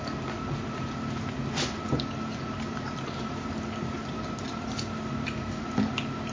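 Wet squishing and scattered small clicks of shellfish shells being peeled and pulled apart by hand, with a sharper crack about two seconds in and another near six seconds. A steady faint hum runs underneath.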